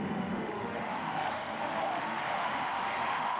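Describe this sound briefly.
Aero L-159 ALCA light jet, with a single turbofan engine, flying low past overhead: loud continuous jet noise.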